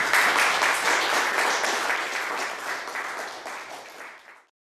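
Audience applauding: a dense crowd of hand claps, loudest at the start and fading, then cut off abruptly near the end.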